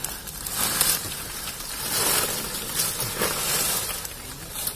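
Dry leaves and brush rustling and crackling irregularly under an elephant's feet as it walks over littered ground.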